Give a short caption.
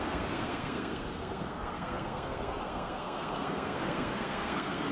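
Small waves breaking and washing up a sandy beach: a steady rushing surf that swells and eases.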